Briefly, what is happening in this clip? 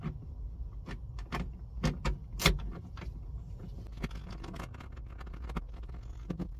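Irregular clicks and metallic clinks of a ratchet and seat-belt anchor hardware as the seat belt's upper anchor bolt is worked, with knocks against the plastic interior trim. A steady low hum runs underneath.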